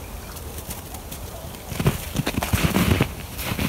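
Footsteps crunching in snow close to the microphone, starting about halfway through as an irregular run of crunches.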